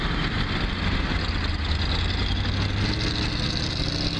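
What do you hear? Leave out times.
Road traffic passing close by: car and bus engines and tyre noise running steadily.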